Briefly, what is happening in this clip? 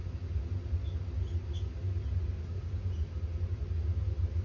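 Steady low rumble of background noise, unbroken and without speech.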